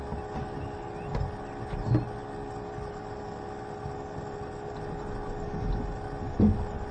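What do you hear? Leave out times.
A steady mechanical hum runs throughout, with a few dull knocks and thumps from someone moving about an aluminum fishing boat.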